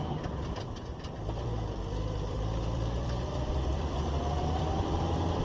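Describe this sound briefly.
Jeep Wrangler YJ drivetrain and road noise heard from under the chassis at the rear axle as the Jeep pulls away and gathers speed.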